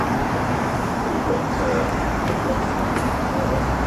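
Wren-class narrow-gauge steam locomotive standing at rest, giving a steady low hiss of steam over a rumble, with faint voices in the background.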